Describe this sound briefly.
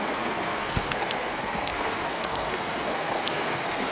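Steady rush of river water flowing over a rocky riffle.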